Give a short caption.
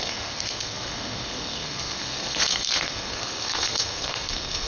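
Dogs playing on a concrete path: scattered clicks and scrapes of claws and paws on the concrete as a puppy squirms and rolls on its back.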